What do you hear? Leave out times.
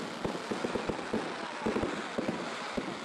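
Fireworks going off overhead: a dense, continuous run of sharp cracks and pops.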